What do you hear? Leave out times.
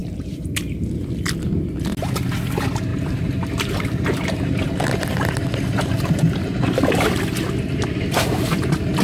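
Wet mud squelching and muddy water sloshing as a person works by hand and foot in a flooded pit, with scattered sharp slaps and splashes over a steady low hum.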